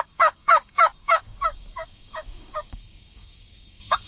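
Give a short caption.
Wild turkey hens yelping: a few single notes.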